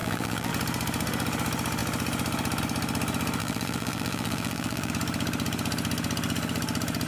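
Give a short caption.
Single-cylinder diesel engine of a two-wheel walking tractor with steel cage wheels, running steadily at an even speed as it plows wet paddy mud.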